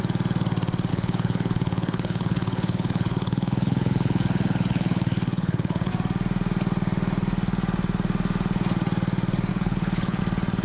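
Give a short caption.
Homemade garden tractor's 6.5 hp single-cylinder engine running steadily under load as the tractor plows wet snow with a front blade.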